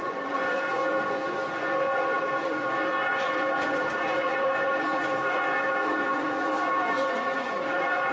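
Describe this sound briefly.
St. Stephen's Cathedral bells pealing.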